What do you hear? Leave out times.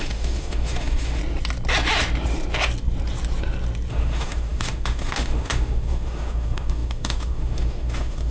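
Plastic cash-envelope sleeves and paper bills being handled.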